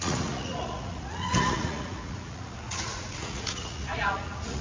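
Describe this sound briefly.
Badminton rally in a large hall.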